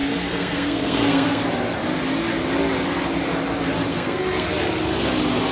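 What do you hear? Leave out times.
Winged dirt-track sprint cars racing flat out around the oval, their V8 engines running loud and continuous, the pitch rising and falling as the cars go through the turns and down the straights.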